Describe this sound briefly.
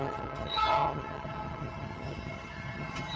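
Freight locomotive's air horn sounding the grade-crossing signal as the train approaches: long, long, short, long, with the last blast the longest. Between the blasts the approaching GE diesel locomotives rumble, and steady high tones of the crossing bell ring underneath.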